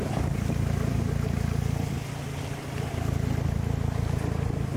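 Jon boat's motor running steadily at low speed, a constant low engine hum.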